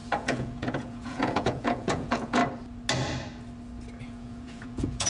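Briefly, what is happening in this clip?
Hand ratchet and socket clicking in short irregular runs as a bolt is run in and snugged, with light knocks of the tool against metal.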